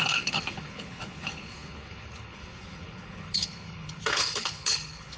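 Light metallic clinks of washers and bolt hardware being handled: a cluster right at the start, then a few more about four to five seconds in.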